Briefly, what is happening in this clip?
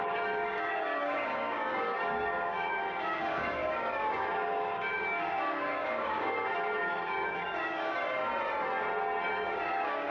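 Ring of ten church bells (a 1928 Gillett & Johnston eight with two Taylor trebles) being rung full circle for change ringing, heard from the ringing chamber below.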